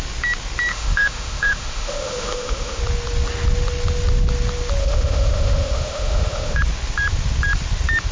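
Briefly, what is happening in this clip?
Variometer tones from an RC glider's telemetry.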